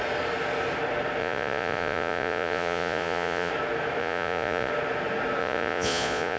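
CNC stone-working machining centre running with a steady mechanical hum and a few held whining tones while its spindle head works over the tool magazine. A short hiss comes about five and a half seconds in.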